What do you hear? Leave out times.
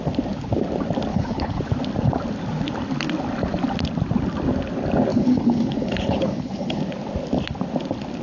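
Muffled underwater sound from a snorkeler's movements: water churning and sloshing, with frequent small clicks and crackles throughout.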